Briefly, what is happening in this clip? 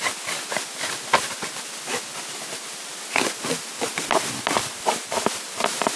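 Small scissors snipping through a Pokémon trading card: a run of short, crisp cuts.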